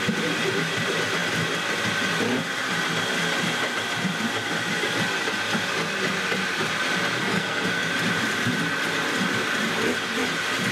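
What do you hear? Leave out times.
Spirit 20 HP outboard motor, a Suzuki rebadge, running steadily on about half choke. It is an old motor being brought back after sitting, with its low-speed mixture needle just opened to two turns.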